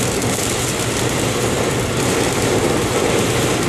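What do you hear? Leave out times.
Instant ramyeon broth boiling hard in a small pot over a gas burner: a steady bubbling and hiss.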